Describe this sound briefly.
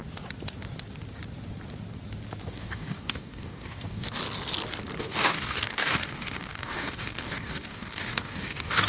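A plastic bag crinkling in bursts as it is handled and opened, with scattered sharp pops from a crackling wood campfire.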